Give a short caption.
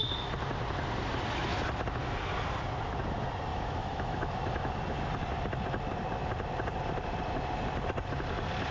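A motorcycle running, with steady wind rumble on the microphone as it rides through traffic.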